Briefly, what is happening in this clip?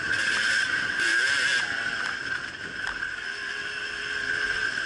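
2010 Husqvarna WR300 two-stroke dirt bike engine running hard along a dirt trail, its revs rising and falling through gears and corners.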